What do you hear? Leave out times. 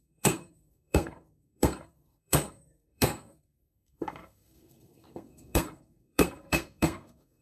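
Sledgehammer blows on red-hot steel cut from a hardened crusher blade, held on a small anvil, each blow a sharp clang with a brief metallic ring.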